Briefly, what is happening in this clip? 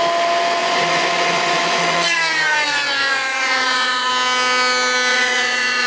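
Delta benchtop thickness planer running loud and steady.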